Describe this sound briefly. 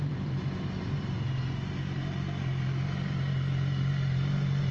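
BMW S1000RR inline-four engine idling steadily through its Scorpion aftermarket exhaust.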